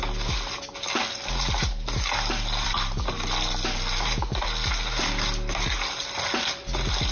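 Gloved hands mixing chopped raw chicken, onions and spices in a glass baking dish: soft squishing, plastic-glove rustling and small taps on the glass, over a steady low hum that drops out twice.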